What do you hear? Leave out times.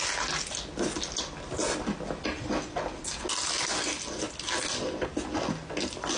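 Close-miked eating: bites into a fried taco shell filled with cheesy Buldak noodles and wet, squishy chewing.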